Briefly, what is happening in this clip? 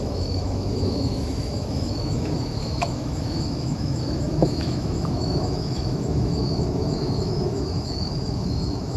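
A steady, high-pitched, evenly pulsing chorus of insects chirping outdoors.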